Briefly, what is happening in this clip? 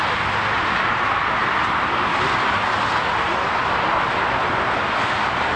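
Steady airport background noise: an even, rushing roar that holds at one level without rising or falling.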